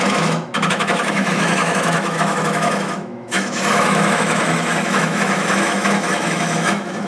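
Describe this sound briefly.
A wood lathe cutting with a gouge into a spinning wood blank.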